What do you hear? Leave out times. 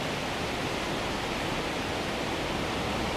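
Steady, even rush of flowing river water, with no change in level throughout.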